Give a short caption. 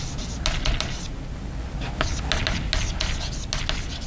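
Chalk writing on a blackboard: bursts of sharp taps and scratching strokes, with short pauses between the bursts.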